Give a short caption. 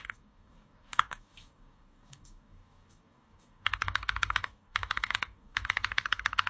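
Rakk Pirah Plus mechanical keyboard with Gateron Mountain Top switches being typed on, giving a poppy clack on each keystroke.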